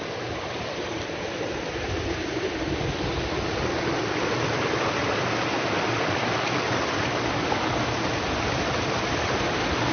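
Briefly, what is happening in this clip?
A small moorland stream running over rocks.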